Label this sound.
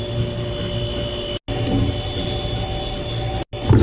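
hum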